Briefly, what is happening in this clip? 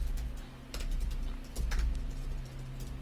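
Computer keyboard typing: irregular keystrokes in short runs, over a steady low hum.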